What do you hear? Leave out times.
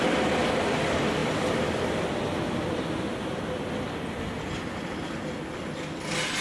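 JR Hokkaido 789 series electric limited express train running in along the platform as it arrives, the wheel and running noise easing off as it slows.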